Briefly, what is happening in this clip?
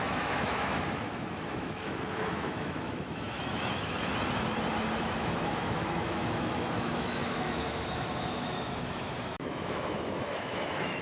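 Trains running through a station at speed: the rushing wheel and air noise of an SWR Class 450 Desiro electric unit passing close by, alongside a Freightliner Class 59 freight train.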